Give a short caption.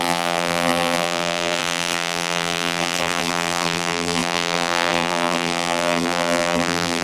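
Engines of several figure-8 stock cars on a dirt track, revving up and down over one another.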